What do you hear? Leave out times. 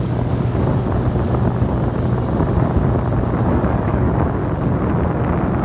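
Outboard motor of a coaching launch running at a steady speed with a constant hum, mixed with wind buffeting the microphone.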